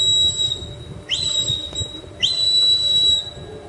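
Sheepdog handler's whistle commands to a working herding dog: the end of one long whistle, then two more, each sweeping quickly up to a high, steady pitch and held for about a second.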